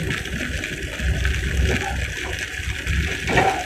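Steady rumble and hiss of a moving passenger train, heard from inside the carriage.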